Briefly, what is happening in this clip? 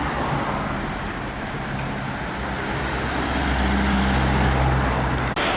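Town-centre road traffic.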